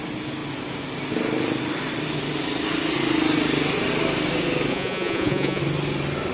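Small motorcycle engines passing on a narrow street. The engine sound swells as one motorcycle rides close past about halfway through.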